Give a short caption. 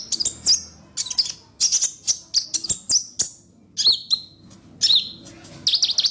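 Crimson sunbird (burung konin) singing: rapid high-pitched trills and fast runs of sharp chip notes, with brief pauses between phrases.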